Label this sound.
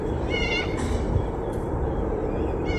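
animal call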